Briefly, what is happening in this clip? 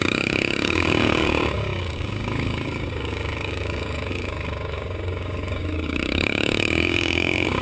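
Vintage motocross motorcycle engine heard from on board the bike while racing over a dirt track, rising and falling in surges as the throttle is opened and eased.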